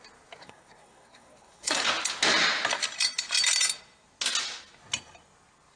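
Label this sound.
ratchet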